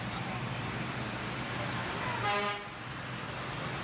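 Steady low hum of road traffic, with a short vehicle horn toot about two and a half seconds in.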